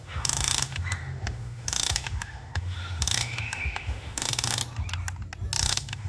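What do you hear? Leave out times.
Huina remote-control excavator's electric motors and gearboxes grinding in about ten short bursts as the boom and bucket dig into sand. A steady low hum runs underneath.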